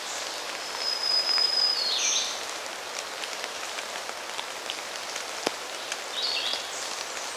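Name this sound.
bird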